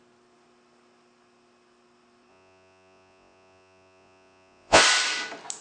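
Solenoid-valve compressed-air cannon, built on a fire-extinguisher tank, firing a light stick at 300 psi: one sudden loud blast about five seconds in that dies away over about a second, followed by a smaller sharp click. A steady electrical hum sits under it.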